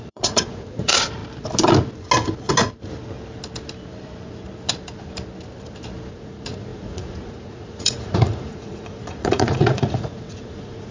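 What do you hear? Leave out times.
Scattered clicks and clatter of small screws and a screwdriver on the cast aluminium housings of diesel engine control units being unscrewed and opened by hand, with a few short scrapes of metal on metal as a cover is worked loose.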